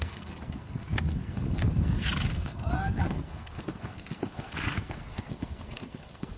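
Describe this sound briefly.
A horse cantering on grass, its hoofbeats thudding.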